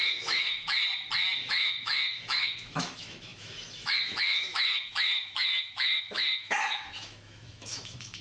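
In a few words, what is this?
puppy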